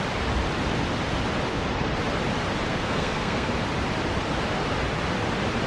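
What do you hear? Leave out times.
Steady, loud rush of the Reichenbach Falls, a large mountain waterfall, pouring down its rocky gorge.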